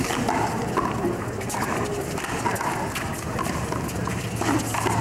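Handball rally on a concrete three-wall court: the hard rubber ball smacks repeatedly off the wall and the players' gloved hands, among footsteps on concrete, with voices in the background.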